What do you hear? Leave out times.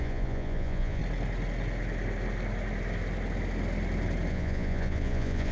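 1946 Willys CJ2A's Go-Devil four-cylinder flathead engine idling steadily.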